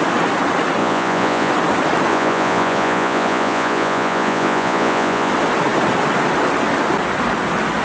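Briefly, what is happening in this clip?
Mountain river rushing steadily through whitewater rapids.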